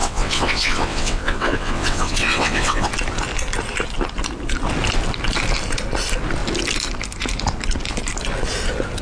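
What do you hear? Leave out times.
Close-up eating sounds of spicy stir-fried sea snails: sucking and biting the meat from the shells, chewing, and snail shells clicking as fingers pick through them on the plate.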